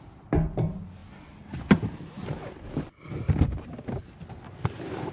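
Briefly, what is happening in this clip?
A person climbing into the driver's seat of a pickup and stepping back out onto a black tubular side step.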